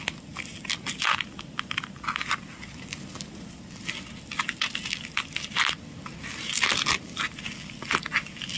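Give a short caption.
Tape-covered paper crinkling and crackling in irregular bursts as fingers press and pinch the seams of a homemade paper squishy shut.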